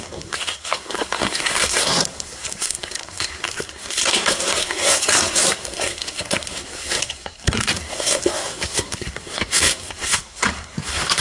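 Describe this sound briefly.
Paper mailer being torn open by hand and unpacked: repeated tearing, crinkling and rustling of the padded envelope and the paper sheets inside, with a few dull thumps as things are handled on the bench.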